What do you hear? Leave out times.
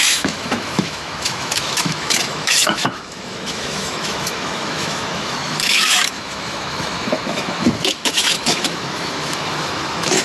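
Steel brick trowel working mortar and bricks: irregular sharp taps and scrapes of metal on mortar and brick as bricks are bedded and tapped down.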